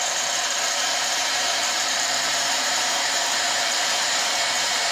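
Electric heat gun running steadily, a blowing hiss with a faint motor hum, shrinking heat-shrink tubing over crimped wire ferrules. It switches off just before the end.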